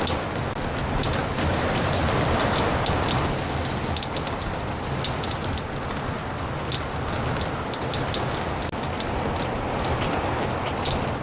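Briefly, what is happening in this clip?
Rain drops dripping on a porch: many sharp, irregular taps of single drops over a steady rain hiss, layered from several recorded drop samples and spread around the stereo field.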